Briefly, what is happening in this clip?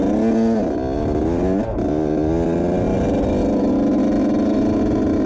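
Honda CR85's two-stroke single-cylinder engine accelerating hard through the gears.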